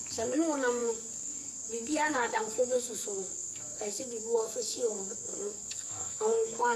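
Crickets trilling in one steady, unbroken high-pitched tone beneath a man and a boy talking.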